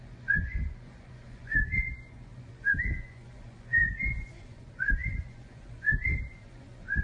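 A person whistling a short rising whistle over and over, about once a second, seven times, with a low thump under each whistle. The whistles are calling to a German Shepherd puppy, which tilts its head at them.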